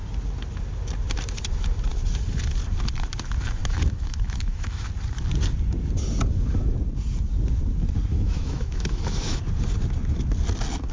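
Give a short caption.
Wind buffeting the camera microphone in a steady low rumble, with paper instruction sheets and cardboard packaging rustling and crinkling as they are handled.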